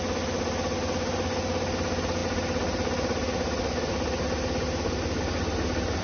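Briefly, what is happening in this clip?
Kubota ER470 combine harvester's diesel engine running steadily while its unloading auger pours threshed rice into a grain bag; a steady low drone.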